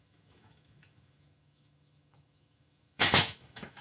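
Pneumatic brad nailer firing a nail into wood trim: one sharp shot a little past three seconds in, followed by a couple of fainter clicks.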